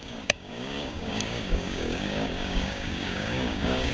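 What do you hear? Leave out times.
Enduro motorcycle engine revving up and down over rough going.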